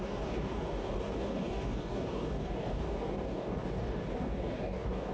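Steady low rumble and rushing noise aboard a moving boat, from its running engine and the wind over the microphone.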